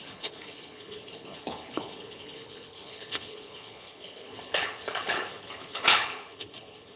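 Ceramic plates and a metal spoon clinking and knocking on the table: two light knocks about one and a half seconds in, then a cluster of clatters with the loudest knock about six seconds in.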